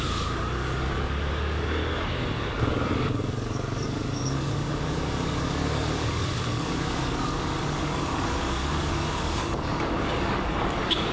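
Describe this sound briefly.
Motorcycle engine running while riding in traffic, with steady wind and road noise.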